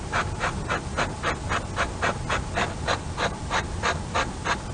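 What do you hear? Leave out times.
Hand-twisted salt grinder grinding pink sea salt.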